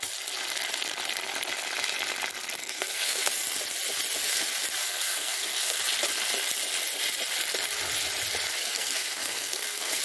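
Sliced onions with chilli and cumin paste sizzling in hot oil in a metal karai, with a steady hiss. A metal spatula stirs and scrapes through it, ticking and clinking against the pan.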